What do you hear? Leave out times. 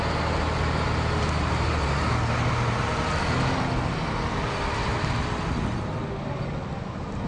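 John Deere 8310R tractor's diesel engine running steadily under load, with a broad rushing noise over it.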